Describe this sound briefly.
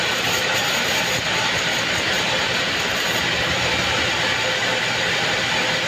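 Sawmill band saw running steadily while its blade rips a board from a squared mahogany cant, a continuous loud machine din.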